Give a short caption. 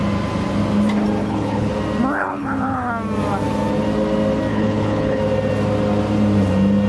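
Flatbed tow truck's engine and hydraulic system running with a steady hum as the loaded tilt bed is lowered level.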